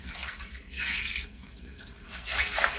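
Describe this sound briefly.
Cold water poured from an aluminium pot into the cooling pot on top of a homemade pot still, refilling the condenser so the distillate keeps cooling.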